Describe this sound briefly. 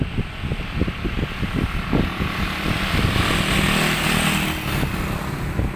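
A few motorcycles and scooters ride past.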